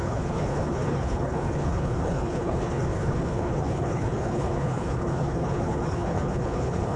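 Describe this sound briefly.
Cat D8K crawler dozer's diesel engine running hard under load, heard from inside the open cab while the blade pushes snow, a loud steady mechanical din.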